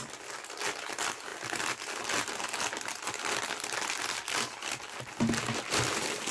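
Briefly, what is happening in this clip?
A plastic poly mailer crinkling and rustling as it is cut open and the plastic-wrapped contents are pulled out.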